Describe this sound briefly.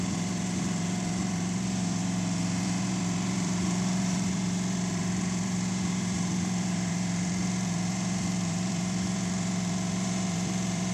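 Supercharged-era 320 cubic inch Buick straight-eight in a land-speed lakester running freshly started.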